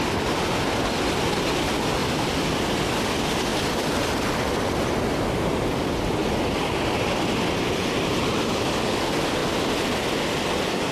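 Ocean surf breaking and washing in over shallow sand: a steady rushing of water.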